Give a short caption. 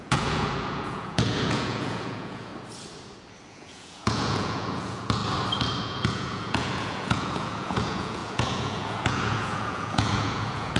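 A basketball being dribbled on a sports-hall floor: repeated bouncing thuds that echo in the hall.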